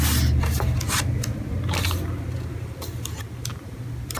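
Pages of a scrapbook paper pad being leafed through by hand: a run of short paper rustles and flips, over a low steady hum.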